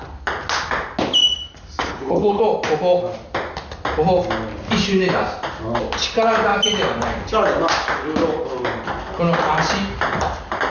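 Table tennis rally: quick sharp clicks of the plastic ball striking the rackets and the table, three of them ringing with a short high ping, as forehand drives with a sticky (tacky) rubber are hit against chopped backspin balls.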